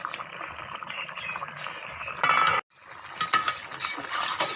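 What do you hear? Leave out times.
Diced potatoes simmering in water in a pot, bubbling steadily as the water cooks off.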